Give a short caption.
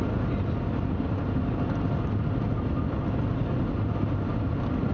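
Steady rumble of air and running noise heard inside the cabin of the Shanghai Maglev, a Transrapid magnetic-levitation train, travelling at speed, with a faint steady whine over it.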